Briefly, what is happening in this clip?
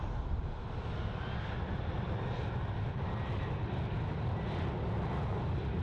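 Boeing 737-800 jet engines running with a faint high whine, heard under heavy wind buffeting on the microphone.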